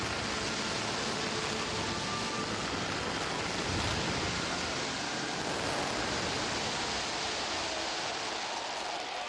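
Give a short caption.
A large fireworks display going off without pause, its many bursts blending into a loud, steady crackle.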